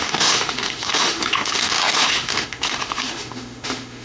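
Wrapper of an O-Pee-Chee hockey card pack crinkling as it is torn open by hand, dying down after about three seconds.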